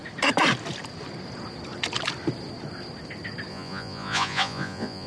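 Night-time outdoor ambience on the water: a steady high-pitched insect trill with scattered faint clicks and knocks, and a short, louder double burst of sound just under half a second in.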